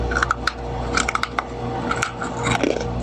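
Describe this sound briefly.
Freezer frost crunching: many short, crisp crackles in an irregular run.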